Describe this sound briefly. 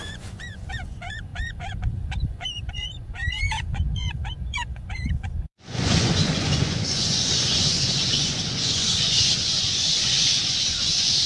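A run of short animal-sound clips cut together: chirping calls, a stretch of steady hiss, a series of sharp ticks.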